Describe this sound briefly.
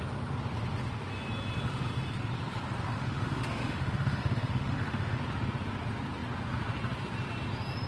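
A column of police motorcycles riding past in a steady stream, many engines together making a continuous low engine noise.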